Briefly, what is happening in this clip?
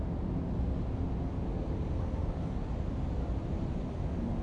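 Steady low rumble of city traffic mixed with wind on the microphone.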